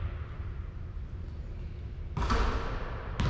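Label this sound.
basketball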